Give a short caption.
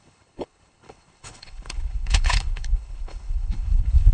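Clothing and a shooting mat rustle, with a couple of knocks, as a person kneels and lies down prone behind a rifle.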